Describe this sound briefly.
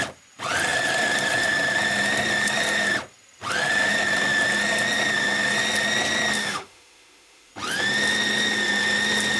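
Electric food chopper with a stainless steel motor head on a plastic bowl, pulsed: a brief blip.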